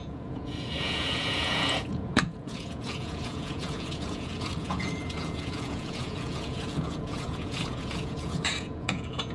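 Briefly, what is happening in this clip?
A spoon stirring flour batter in a stainless steel bowl, with small clinks and scrapes against the metal.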